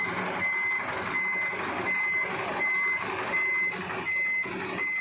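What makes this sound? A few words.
reversing alarm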